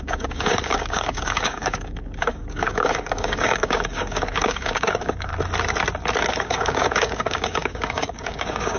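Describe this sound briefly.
Cardboard figure box and its plastic inner packaging being crushed and trampled underfoot by sneakers.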